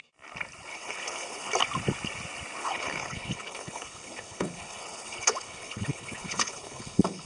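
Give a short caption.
Paddling an ultralight pack canoe: the paddle dips and splashes at an irregular pace, with scattered small knocks and drips over a faint wash of water and wind.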